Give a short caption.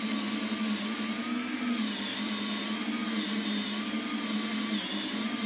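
Cordless drill running steadily while boring a hole through wood, its motor pitch wavering slightly as the bit bites.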